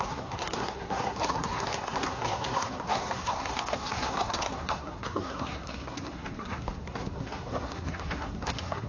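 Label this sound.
horse hooves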